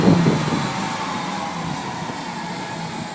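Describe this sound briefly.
Aston Martin DB7 GT's V12 and the chassis dyno's rollers winding down after a run.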